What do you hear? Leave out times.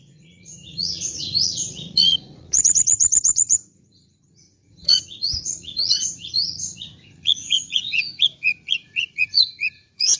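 Male kolibri ninja (Van Hasselt's sunbird) singing: fast, high-pitched twittering phrases and rapid trills, broken by short pauses.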